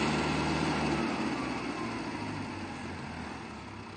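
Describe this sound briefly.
Diesel engine of a Mahindra 655 DI tractor carrying a Balkar combine harvester, running steadily.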